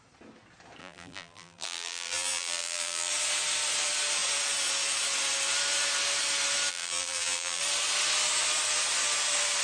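Angle grinder with a flap disc grinding the edges of a thick steel plate, cleaning them up before welding. It starts suddenly about one and a half seconds in, its motor whine rising briefly as it spins up, then runs steadily and loudly under load.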